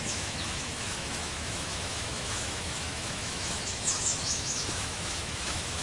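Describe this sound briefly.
Outdoor nature ambience.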